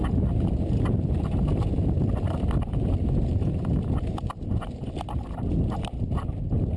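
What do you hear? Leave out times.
Mountain bike descending a rough, dusty dirt trail: tyres rumbling over the ground and wind buffeting the microphone, with the bike rattling in many sharp clicks and knocks over the bumps.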